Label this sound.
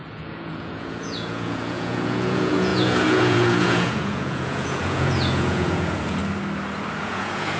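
songbird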